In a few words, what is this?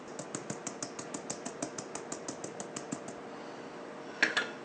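flour sifter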